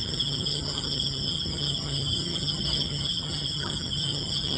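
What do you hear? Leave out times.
Night insects chirring steadily in several high-pitched bands, a constant fine pulsing drone, with a low background rumble.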